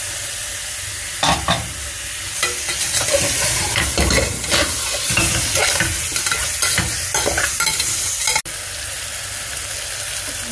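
Chicken pieces sizzling in hot oil and ground masala in a pressure cooker, while a steel slotted spoon scrapes and clinks against the pot as they are stirred from about one and a half seconds in. Near the end the stirring stops sharply and only a steady sizzle is left.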